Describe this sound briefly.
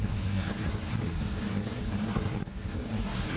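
FPV drone's electric motors and propellers humming steadily as heard from its onboard camera, with some wind noise on the microphone.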